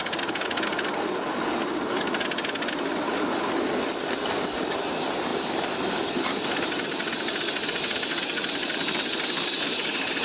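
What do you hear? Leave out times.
5-inch gauge live steam locomotive running along a miniature railway track, heard close up from on board as a steady, noisy running sound from the engine and wheels on the rails.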